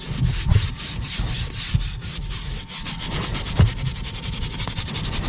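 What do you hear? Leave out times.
Continuous irregular scrubbing and rubbing against a surface, with small knocks here and there and a faint steady whine through about the first two-thirds.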